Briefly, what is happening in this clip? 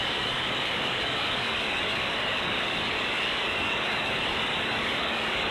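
Small radio-controlled airplane's motor and propeller, recorded from its onboard camera in flight: a loud, steady whine buried in heavy wind rush, its pitch shifting slightly a few times.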